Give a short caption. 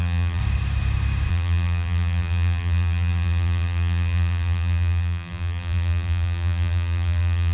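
Yamaha MT-09 Tracer's inline three-cylinder engine running under way, heard from a camera mounted on the bike. The engine note steps in pitch several times.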